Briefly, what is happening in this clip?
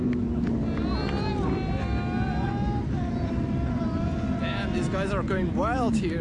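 Motorcycle engines revving and riding past, their pitch rising and falling over and over.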